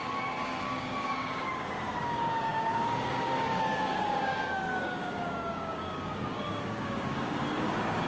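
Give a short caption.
Fire engine sirens on an emergency response.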